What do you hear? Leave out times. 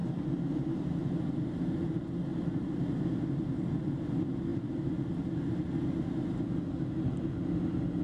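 Steady cabin drone of a Boeing 737-700 descending toward landing: its CFM56-7B turbofan engines and the airflow over the fuselage, heard from a window seat over the wing.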